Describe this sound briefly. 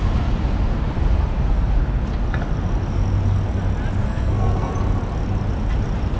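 City street traffic: cars and buses passing in a steady rumble.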